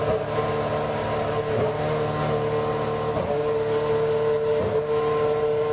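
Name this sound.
F1 car engine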